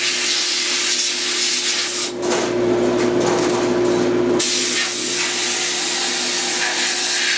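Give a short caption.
Glass bead blast cabinet running: a steady hiss of air and beads from the blast nozzle as rust is blasted off a water pump, over a steady hum.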